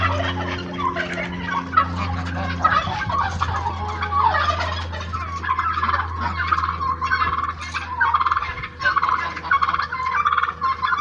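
A flock of free-ranging poultry calling, with turkeys gobbling in repeated rattling bursts over the chatter of other fowl. A steady low hum runs underneath.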